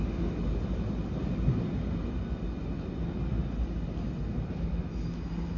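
Munich U-Bahn Type C2 train running on its rails: a steady rumble of wheels and running gear with a faint, steady high whine from the drive, slowly getting a little quieter.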